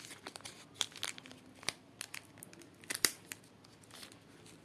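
Small clear plastic packet of spare silicone ear tips being crinkled and pulled open by hand: faint scattered crackles and clicks, the sharpest about three seconds in.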